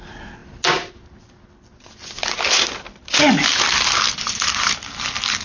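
A sharp knock about half a second in, then a sheet of paper torn and crumpled by hand in a run of loud rips and rustles.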